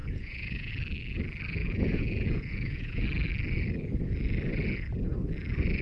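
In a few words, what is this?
frogs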